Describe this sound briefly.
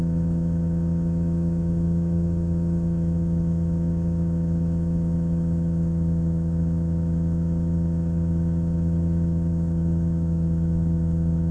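Rotax 582 two-stroke engine of a Chinook Plus 2 ultralight running steadily, heard through the aircraft intercom.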